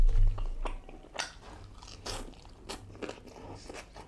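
Close-miked chewing of a mouthful of crispy fried fish and pickled red onion salad: irregular wet, crisp crunches. A low thud comes about two-thirds of half a second in.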